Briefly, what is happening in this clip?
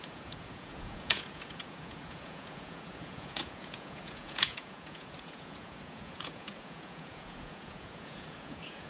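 Dry branches being snapped by hand for firewood.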